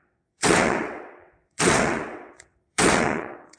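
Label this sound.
revolver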